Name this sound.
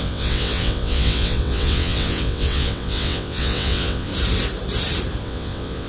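spray paint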